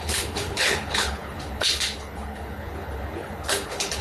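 A spoon scooping cottage cheese out of a plastic tub: a quick run of sharp scrapes and clicks, a pause of over a second, then a few more near the end.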